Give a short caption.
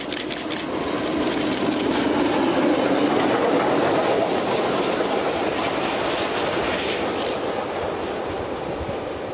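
Steam locomotive CFL 5519 running light engine and passing at speed, wheels rolling on the rails.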